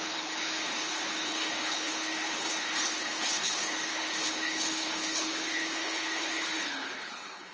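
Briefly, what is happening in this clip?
Shop vacuum running steadily with a whine, drawing sanding dust through a hose and vacuum sanding block while sandpaper is rubbed in strokes over a car body panel.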